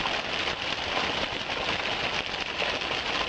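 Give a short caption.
Small waterfall splashing down a rock face onto stones and into a shallow pool.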